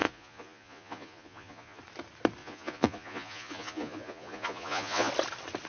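Footsteps wading through shallow muddy paddy water, with scattered splashes and drips. About five seconds in comes a burst of rustling as the tall grass is pushed aside.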